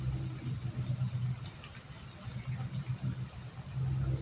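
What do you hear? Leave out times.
Steady high-pitched drone of crickets or similar forest insects, with a thin steady whine on top, and scattered light clicks and rustles throughout.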